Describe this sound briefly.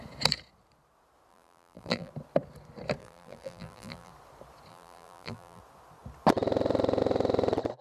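Handling noise of an ICS G33 airsoft electric rifle carried and moved through brush: scrapes, rubbing and knocks.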